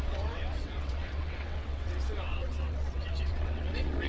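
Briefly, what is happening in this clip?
Indistinct chatter of several people talking, over a steady low rumble.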